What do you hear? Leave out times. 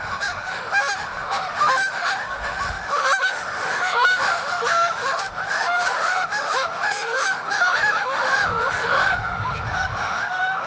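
A large flock of Canada geese honking in flight: a dense, unbroken chorus of many overlapping calls.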